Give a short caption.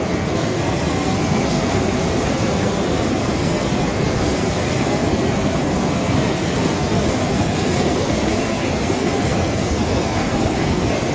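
Fast, muddy flash-flood torrent rushing and churning across a washed-out road: a steady, loud rush of water.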